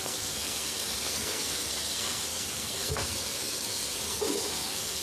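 Pork chops frying in a pan, a steady sizzle, with a faint knock a little past halfway.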